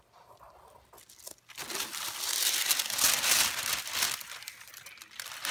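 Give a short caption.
Pencil scratching in short strokes as it traces over thin paper laid on transfer paper and canvas.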